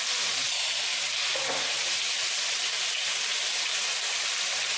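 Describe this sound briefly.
Food frying in hot oil in a frying pan, a steady sizzle, stirred with a plastic spatula that scrapes the pan a few times.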